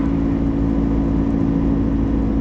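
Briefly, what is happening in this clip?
Moving car's engine and road noise.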